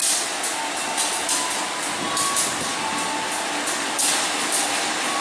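KAI diesel-electric locomotive running light, its engine running steadily as it rolls slowly along the track through the station, with scattered sharp clicks over the steady noise.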